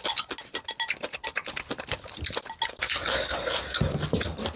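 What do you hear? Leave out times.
Close-miked eating sounds: spicy mixed noodles (bibim guksu) being slurped up and chewed, with rapid wet mouth clicks.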